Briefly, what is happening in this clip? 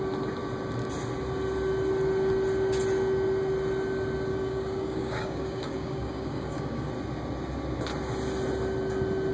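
A steady machine hum with one clear constant tone and fainter higher tones over a low rumble.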